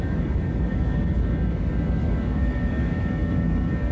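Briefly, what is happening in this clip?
Airbus A321's twin turbofan engines at takeoff thrust, heard from a window seat in the cabin over the wing through the takeoff roll and lift-off. A steady loud rumble with a high whine from the engine fans.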